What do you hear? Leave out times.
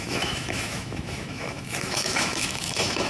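Kraft paper package being opened by hand: paper rustling and crinkling as the sealed flap is worked open, with tissue paper inside rustling. Scattered sharp paper snaps.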